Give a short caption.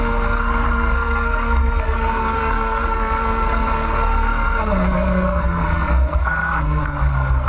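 Two-stroke racing kart engine at full racing speed, heard from on board. Its pitch drops sharply into each corner and climbs again on the exits.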